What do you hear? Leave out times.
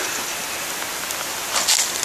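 Footsteps crunching on loose flat stones and dry leaves in a rocky creek bed, in two short bouts.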